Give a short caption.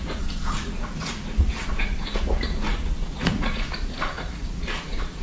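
Close-miked chewing of a mouthful of food with the lips closed: an irregular run of small wet mouth clicks and smacks.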